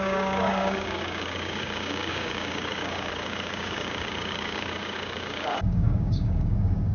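A steady hum with a short spoken word near the start; about five and a half seconds in, the sound cuts abruptly to the low rumble of engine and road noise inside a moving Suzuki Swift's cabin.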